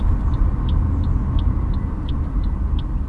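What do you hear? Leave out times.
Car driving, with steady road and engine rumble inside the cabin.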